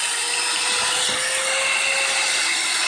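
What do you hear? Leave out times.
Cordless drill driving a screw-cone wood splitter bit into a log. The motor whines steadily, its pitch sagging and recovering again and again as the cone bites into the wood.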